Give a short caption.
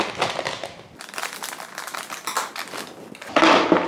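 Plastic bags of dried, chopped gentian root crinkling as they are handled and opened.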